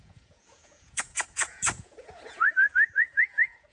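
A run of six quick, whistled chirps, each rising in pitch, about five a second, after four sharp clicks about a second in.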